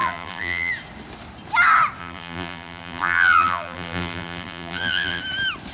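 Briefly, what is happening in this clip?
Children on a trampoline squealing and shrieking with excitement.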